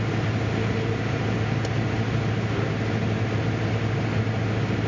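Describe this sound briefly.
Single-engine Piper's piston engine and propeller droning steadily, heard inside the cockpit on final approach.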